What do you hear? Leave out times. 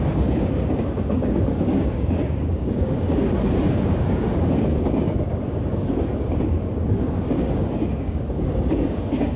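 Long freight train of autorack cars rolling past close by: a steady rumble of steel wheels on rail with a rhythmic clickety-clack over the rail joints.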